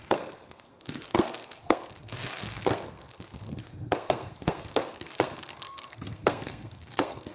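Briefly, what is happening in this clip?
Aerial fireworks display: a rapid, irregular run of sharp bangs and crackles as shells burst overhead, going on without a break.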